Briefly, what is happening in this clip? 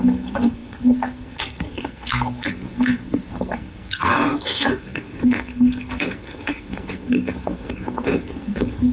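Close-up wet chewing and biting of curried chicken gizzard and liver with rice: irregular smacking clicks of the mouth, with fingers squishing rice into the gravy.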